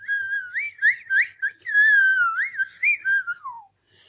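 A boy whistling through pursed lips, the air drawn in slowly: one wavering whistled tone broken by several quick upward swoops, ending near the end in a falling glide.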